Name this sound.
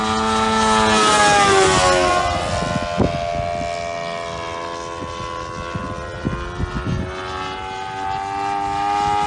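model airplane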